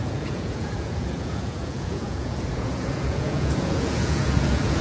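Rainy city street ambience: a steady wash of noise that grows louder over the last two seconds.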